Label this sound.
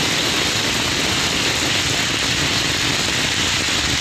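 applause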